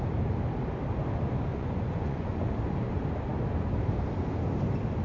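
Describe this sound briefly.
Steady low rumble of city traffic with no single sound standing out.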